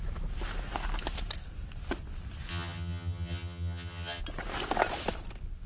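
Gear being unpacked from a fabric rucksack: scattered rustles and clicks of cloth and items being handled and pulled out, with a louder rustle about four and a half seconds in.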